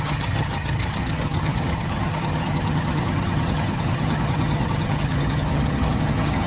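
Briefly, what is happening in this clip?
Air-cooled VW 36 hp flat-four engine idling.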